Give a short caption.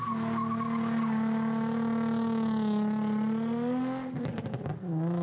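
Nissan 350Z's 3.5-litre V6 held at high revs through a drift, with tires squealing and sliding on the asphalt.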